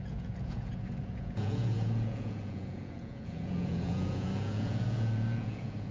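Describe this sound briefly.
Engine of a 1975 Dodge Bighorn tandem-axle tractor truck, heard from inside the cab while driving, pulling through the gears: its pitch rises and drops back several times.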